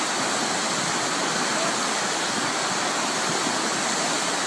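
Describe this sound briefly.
Floodwater rushing down a street in a steady, unbroken roar of moving water.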